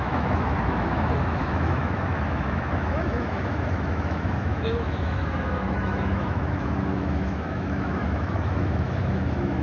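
Steady road traffic on a busy city street: a continuous rumble of passing cars with tyre noise, mixed with faint voices of people nearby.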